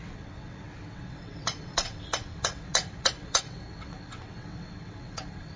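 Seven sharp metallic clicks about a third of a second apart, from a hand wrench being worked on a fitting under a car's engine, followed by a few faint ticks, over a steady low hum.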